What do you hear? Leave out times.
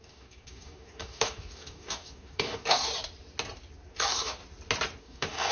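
A spoon scraping and knocking against a metal cooking pot as potato salad is mixed.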